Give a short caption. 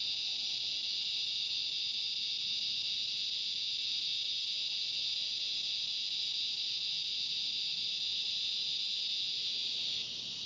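Steady chorus of insects such as crickets, a dense shrill high buzz.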